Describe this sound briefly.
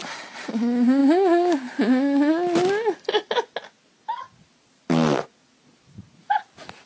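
A person farting.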